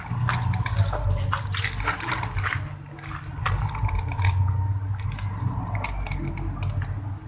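Machete blade splitting and shaving thin bamboo sticks: a run of short crackling, crunching strokes, the sharpest about two seconds in, over a steady low hum.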